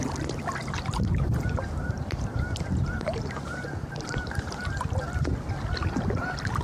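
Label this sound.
geese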